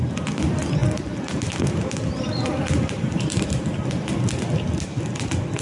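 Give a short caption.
Wood campfire burning: frequent sharp crackles and pops from the burning sticks over a steady low rush of flame. A few faint, short high bird chirps sound now and then.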